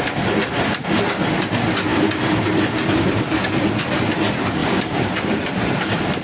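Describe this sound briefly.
Oil expeller (screw press) running steadily under load, oil pouring from its press cage. It makes a constant mechanical clatter with rapid fine ticking over a low hum.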